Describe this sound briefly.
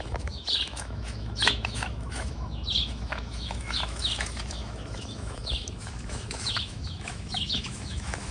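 Pit bulls eating from a steel bowl, with scattered short clicks.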